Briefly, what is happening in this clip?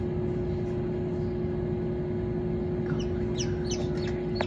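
Newly hatched chick peeping.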